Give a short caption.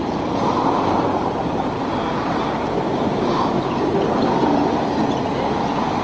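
Steady rumbling noise of a bicycle ride along a paved bike lane: wind on the camera's microphone and tyre noise on the paving, with street traffic alongside.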